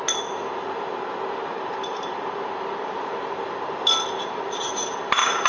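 Light clinks of a spoon against a dish as crushed cardamom is added to a pan of simmering milk payasam: one clink just after the start, a few about four seconds in, and a louder cluster near the end, each with a brief ring. A steady low hiss runs underneath.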